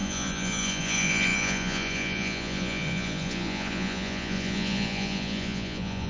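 Battery-powered toy train running past on its plastic track: a low steady motor hum under high, ringing chime-like tones, with a few light ticks about a second in.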